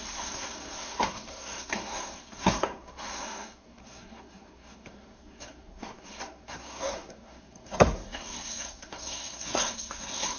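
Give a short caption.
Hands kneading a wet mix of minced meat, tomato, onion and oil in a plastic bowl: faint, irregular squishing and patting.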